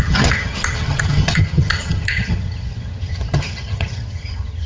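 A quick, irregular series of sharp clicks and light taps mixed with soft low thumps, lasting about two and a half seconds, then much quieter with one more click about three and a half seconds in.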